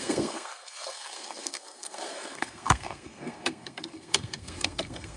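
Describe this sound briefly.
Knocks and thumps aboard a small fishing boat.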